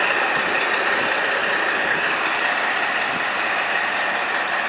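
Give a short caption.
A pair of coupled KiHa 40 diesel railcars idling at a standstill: a steady engine drone with a hissing edge that does not change.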